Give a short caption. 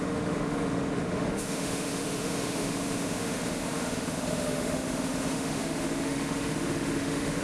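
A motor running steadily with a constant hum.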